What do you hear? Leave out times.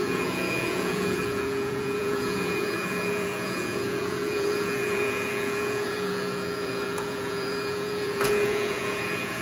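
Commercial upright vacuum cleaner running over carpet, its motor giving a steady whine that wavers slightly as it is pushed back and forth.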